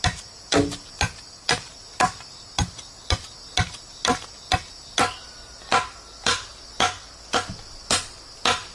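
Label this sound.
machete chopping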